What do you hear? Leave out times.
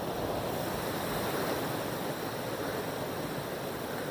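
Wind blowing.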